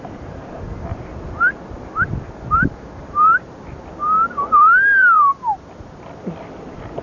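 A person whistling: four short rising notes, then one longer note that rises and falls.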